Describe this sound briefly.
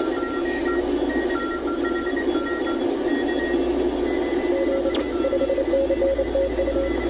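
Audio from a Rockmite 40 homebrew CW transceiver: Morse code tones keyed on and off in dots and dashes over steady receiver hiss, with a couple of sharp static clicks.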